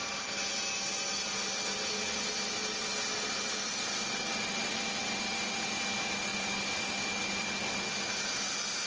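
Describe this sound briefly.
Can densifier (can baler) for used beverage cans running: a loud, steady machine noise with a few constant whining tones held throughout.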